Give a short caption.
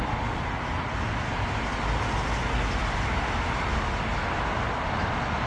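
Steady low rumble of distant engine noise, even throughout with no passing peak.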